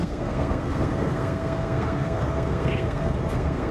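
Regional express train running, heard from inside the passenger carriage: a steady rumble and hiss with a thin constant tone over it.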